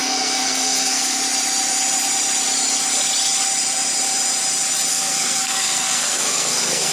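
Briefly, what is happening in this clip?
Steady high-pitched insect drone in forest.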